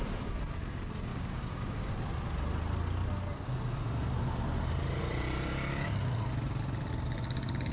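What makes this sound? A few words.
traffic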